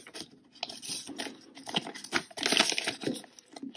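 Clear plastic binder pocket and polymer £20 banknotes rustling and crinkling as they are handled, in uneven bursts with a few sharp clicks.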